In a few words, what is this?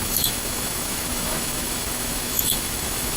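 computer mouse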